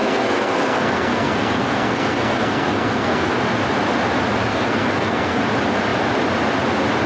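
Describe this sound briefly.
Floodwater pouring over a dam spillway and churning in the river below: a loud, steady rush.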